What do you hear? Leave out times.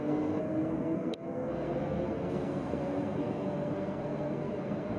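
Queensland Rail suburban electric multiple unit pulling away, its motors whining in several tones that rise slowly in pitch as it gathers speed over a steady running noise.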